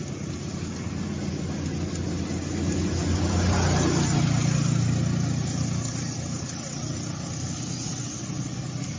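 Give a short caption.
Road traffic passing a moving bicycle.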